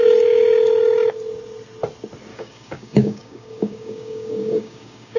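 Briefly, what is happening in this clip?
Ringback tone of an outgoing phone call waiting to be answered.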